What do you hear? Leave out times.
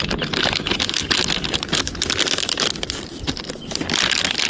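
Plastic soft-bait bag crinkling and crackling in the hands, with irregular rustles as a soft-plastic trailer is pulled out of it.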